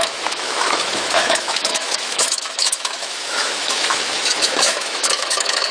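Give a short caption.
Bicycle rolling fast down a gravel trail: a steady rumble of wind on the microphone and tyres on gravel.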